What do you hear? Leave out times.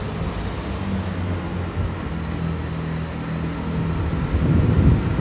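Class 166 diesel multiple unit pulling away from a station.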